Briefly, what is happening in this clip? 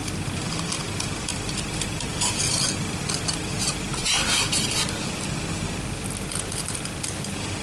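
Small scissors snipping through cardstock in short, quiet cuts, working closely around a stamped word. The snips come irregularly.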